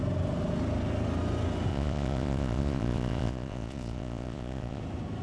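Truck engines running close by, loud and low-pitched. About three and a half seconds in, the sound cuts to a somewhat quieter engine noise.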